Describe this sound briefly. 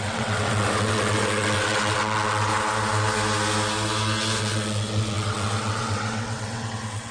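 Multirotor agricultural spraying drone's propellers buzzing in flight.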